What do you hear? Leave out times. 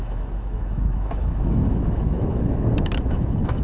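Wind rushing over a chest-mounted action camera's microphone and tyre rumble from a mountain bike riding on tarmac, a steady low noise.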